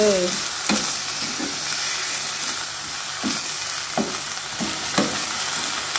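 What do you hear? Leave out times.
Minced pork and baby corn sizzling steadily in a hot pan while a wooden spatula stirs and scrapes through them, with now and then a sharp knock of the spatula against the pan.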